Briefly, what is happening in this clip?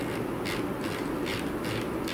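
Spektrum DX9 radio transmitter's scroll wheel and buttons being worked while setting sub trim: a few sharp clicks with short beeps.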